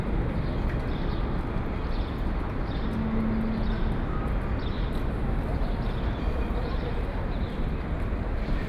Munich International Airport, Germany - In the Square
In the Square, Birdsong